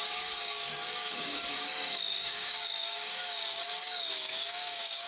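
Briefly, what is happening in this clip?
Electric angle grinder with a wood-carving disc running and cutting into a log, its motor whine wavering up and down in pitch as the disc bites into the wood.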